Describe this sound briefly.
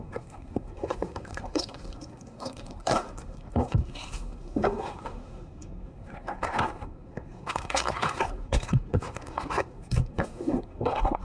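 A cardboard trading-card hobby box being handled and opened, with its card packs taken out and set down in a stack: scattered taps, knocks and rustles.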